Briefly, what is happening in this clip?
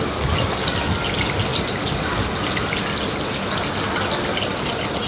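Small scissors cutting through a sheet of glittery sticker-type art paper, faint snips over a steady background hiss.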